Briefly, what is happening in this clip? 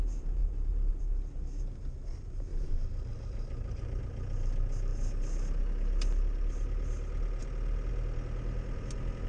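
Cab interior of a 1993 Iveco TurboDaily light truck on the move: its diesel engine runs steadily under load, the pitch slowly rising as it pulls.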